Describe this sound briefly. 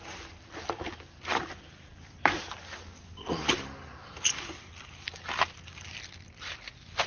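A cardboard box being opened and plastic side-skirt panels in plastic wrap pulled out and handled: irregular crinkling, scraping and sharp knocks, about half a dozen strong ones, over a steady low rumble.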